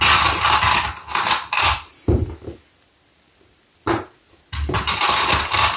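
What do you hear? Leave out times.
Fabric layers rustling as they are handled and smoothed, while plastic sewing clips are pushed onto the edges.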